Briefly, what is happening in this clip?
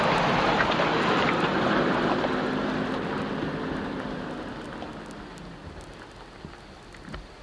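Toyota 4x4 driving slowly over loose rock. Scattered crackles of stones under the tyres come first.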